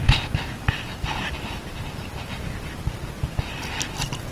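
Water splashing and dripping as a fish is handled and unhooked with pliers just above the surface, with one sharp knock about a quarter of a second in and scattered small clicks and splashes after it.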